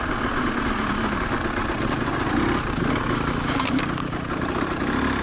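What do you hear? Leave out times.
Trail motorcycle engine running under constantly changing throttle, its pitch rising and falling again and again as the rider picks a way along a rough, rocky track.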